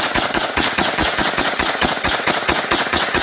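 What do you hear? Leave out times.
Rifle fired in two long, rapid strings of shots at an even pace, each string of several dozen rounds, with the echo fading away after the last shot. A few small clicks and knocks come in the pause between the strings.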